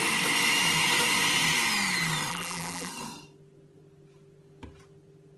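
Countertop blender running at full speed, emulsifying egg, vinegar and oil into thick mayonnaise. It is switched off about three seconds in, and its motor winds down with a falling pitch. A low steady hum and a couple of small clicks remain.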